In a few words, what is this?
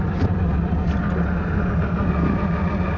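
outboard motor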